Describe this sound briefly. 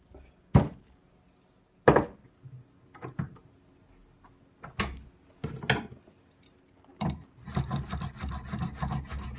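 A knife shaving a wooden mallet handle clamped in a vise.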